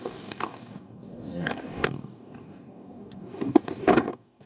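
Hands handling tools in a plastic toolbox: irregular clicks and knocks of tools and the lid compartment, the loudest pair of knocks near the end.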